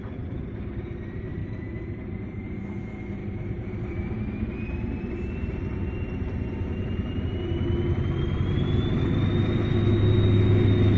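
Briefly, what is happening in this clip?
SM42 diesel-electric shunting locomotive hauling a works train past.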